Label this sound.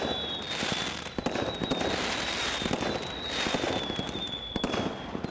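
fireworks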